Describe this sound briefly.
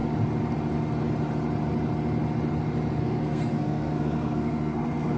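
A steady mechanical hum: a low drone with a few held higher tones over an even background noise, from a machine running without change.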